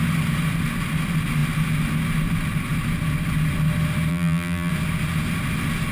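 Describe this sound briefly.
Car driving at a steady speed, picked up by a camera mounted on its outside body: a steady engine drone mixed with wind and road noise.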